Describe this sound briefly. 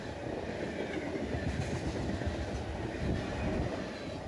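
Freight train of ethanol tank cars rolling past at track side: a steady rumble of wheels on rail, with irregular knocks as the wheels cross rail joints and a faint steady wheel squeal.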